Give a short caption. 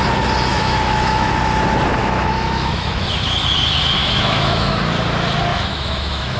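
Go-kart driven hard around an indoor track, heard from the seat: a steady rumble under a motor note that rises and falls with speed.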